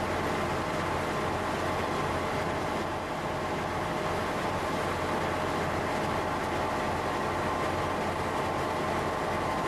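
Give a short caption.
A ship's engine drone, steady and unchanging, with a deep low rumble and a constant hum over it.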